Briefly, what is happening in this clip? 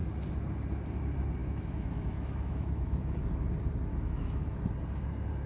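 Steady low rumble of a car heard from inside the cabin while driving: engine and road noise.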